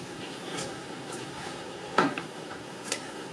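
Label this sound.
hand tools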